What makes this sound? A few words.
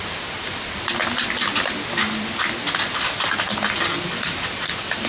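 toy figures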